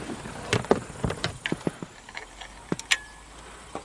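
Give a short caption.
A run of irregular sharp clicks and knocks, some close together, in two clusters.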